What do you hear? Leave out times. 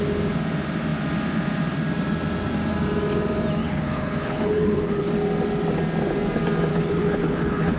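Diesel engine of a compact earthmoving machine running steadily under work, with a strong steady whine over the engine hum.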